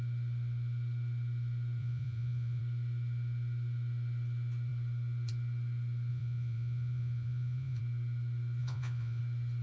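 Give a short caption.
Steady electric motor hum: one low, unchanging drone with a few faint clicks scattered through it.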